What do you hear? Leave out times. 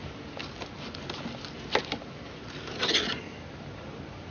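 Fillet knife working a fish fillet on a plastic cleaning board.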